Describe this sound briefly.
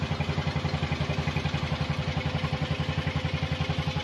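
A motor boat's inboard engine running steadily, a deep, fast, even chugging that holds the same speed throughout.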